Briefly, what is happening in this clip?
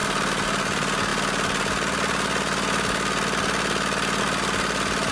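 A small engine running steadily at an even speed, a constant drone with no change in pitch or level.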